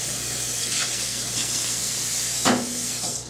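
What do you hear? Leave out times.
Kitchen sink tap running steadily into the basin while dishes are washed, with a few short clinks of dishes along the way.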